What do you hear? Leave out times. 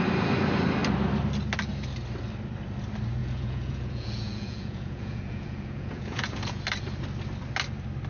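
Inside a Chevrolet pickup's cab: loud, steady road and engine noise while driving on the highway.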